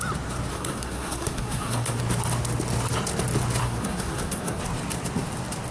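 Hoofbeats of a horse moving over a sand arena: a run of short, uneven thuds and clicks.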